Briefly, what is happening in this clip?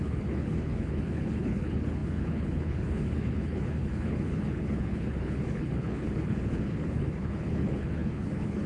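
Steady low rumble of a car being driven, heard inside the cabin: tyre and engine noise with no break or change.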